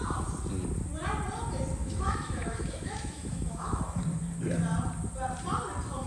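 A woman's voice speaking faintly from a distance, over dense, irregular low thumping.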